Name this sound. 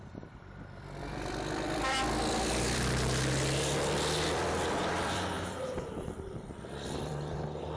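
truck engine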